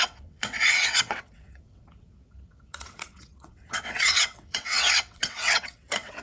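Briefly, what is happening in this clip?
Cutlery scraping and clinking against a dish: a series of short rasping strokes with sharp clicks between them.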